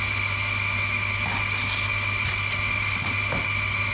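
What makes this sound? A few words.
packaging handling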